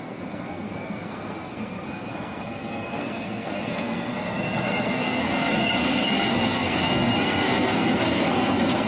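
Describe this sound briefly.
A Rhaetian Railway Ge 4/4 I 'Crocodile' electric locomotive running slowly past on its own.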